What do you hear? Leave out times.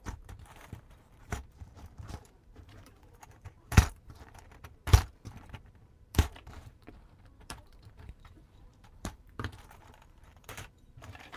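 Small Christmas ball ornaments clicking and rattling against each other and a white wire star frame as they are pushed into it by hand.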